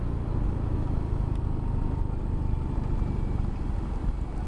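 Yamaha Mio scooter's engine running steadily while riding, with wind rumbling on the microphone and a faint steady whine above it.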